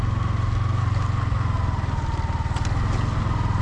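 Yamaha motorcycle engine running steadily at low speed in second gear over a rough, wet gravel track, with a brief rattle about three seconds in.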